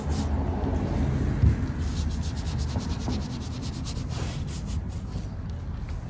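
Soft detail brush scrubbing soapy foam on the underside of a truck's hood, a steady rubbing that eases near the end. A single sharp knock comes about one and a half seconds in.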